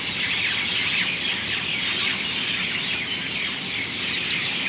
B, West End Colony, Block D, Moti Bagh, New Delhi, Delhi, India - 04 Common Myna everyday board meeting
Evening hordes of birds, finding its place on trees.
Zoom H2n + Soundman OKM
12 January